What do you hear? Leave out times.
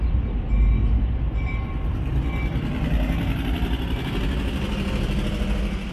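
Metra commuter train rolling over an elevated steel railway bridge with a steady low rumble.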